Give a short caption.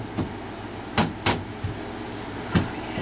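A fiberglass hatch lid knocking and thumping several times as it is set down and pressed into place over a battery compartment, with a steady low hum underneath.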